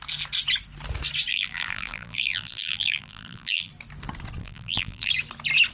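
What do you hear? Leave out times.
Budgerigars calling.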